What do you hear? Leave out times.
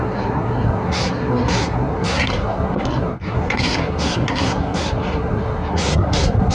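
Birds calling over and over, short calls coming singly and in quick runs, over a low rumble.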